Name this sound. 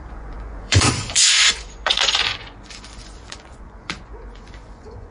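drill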